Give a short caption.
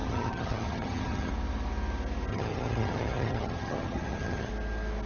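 Diesel engine of a John Deere F1145 front-mount mower running steadily under way, heard from inside its enclosed cab, a little loud in there.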